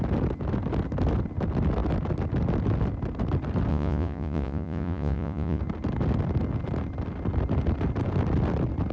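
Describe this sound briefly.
Wind buffeting the microphone of a Lifan Lycan V16 twin-cylinder cruiser motorcycle riding at highway speed, with the engine and road noise running steadily underneath.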